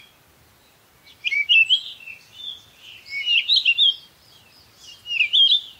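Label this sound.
songbird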